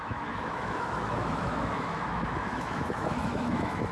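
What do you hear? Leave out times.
A car driving past on the road.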